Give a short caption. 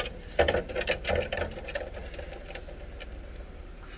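Irregular clicks, taps and light knocks, the handling of a camera around the dryer's sheet-metal blower housing and exhaust duct.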